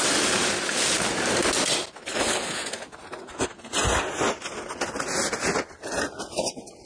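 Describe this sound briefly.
Nylon tent fabric rustling and crinkling as a pop-up tent's folded legs are pulled out and unfolded, with a few sharp clicks from the frame.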